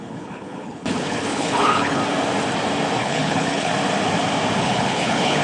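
Busy city street traffic: the engines and tyres of passing vehicles run as a steady rumble. The rumble jumps suddenly louder about half a second in.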